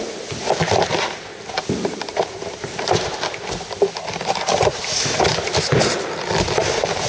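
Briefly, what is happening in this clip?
T-bar applicator being pushed and pulled across a timber floor, spreading wet floor finish.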